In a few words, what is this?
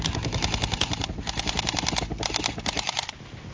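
gunfire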